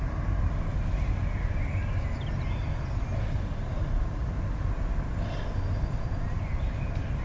berhnard-nocht-str.16
5.30am jetlag, early spring